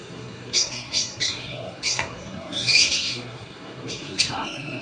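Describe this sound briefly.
African lovebirds chirping.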